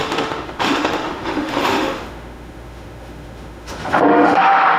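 Power drill driving screws into the wooden chair frame in two bursts, the second, about four seconds in, louder with a steady motor whine.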